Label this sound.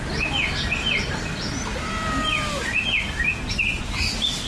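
bird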